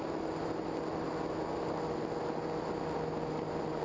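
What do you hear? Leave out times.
Electric motor and propeller of an E-flite Carbon-Z Yak 54 RC plane, heard from a camera on the airframe: a steady whine over rushing air.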